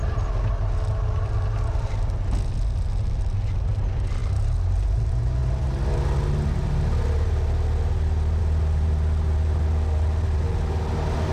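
Light aircraft's piston engine and propeller running at low taxi power, heard inside the cockpit. Its pitch shifts a little about halfway through and it grows louder near the end as the power changes.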